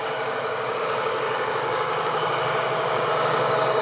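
Recorded Class 70 diesel engine sound played by the model's DCC sound decoder through its fitted EM1 speaker as the model locomotive runs past. It is a steady engine note with a fast pulse, getting a little louder towards the end as the locomotive comes close.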